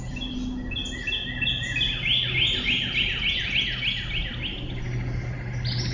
Lost Sister Trail, Francis Slocum State Recreation Area, Peru, IN, USA - Birdsong and motorboats, Lost Sister Trail, Francis Slocum State Recreation Area
Birdsong and motorboats heard on Lost Sister Trail in the Francis Slocum State Recreation Area. Recorded using a Zoom H1n recorder. Part of an Indiana Arts in the Parks Soundscape workshop sponsored by the Indiana Arts Commission and the Indiana Department of Natural Resources.